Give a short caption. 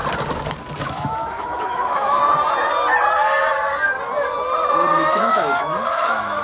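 A large flock of laying hens in a crowded poultry house, many clucking and cackling at once in a dense, continuous chorus.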